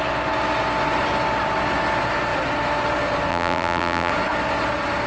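A vehicle engine idling steadily, with a constant high whine over the running noise.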